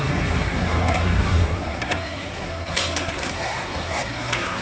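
Scattered small metallic clicks and ticks from hand work on a bench grinder motor's end cap, with a screwdriver on the end-cap screws. The sharpest click comes about three seconds in, and a low rumble runs through the first second and a half.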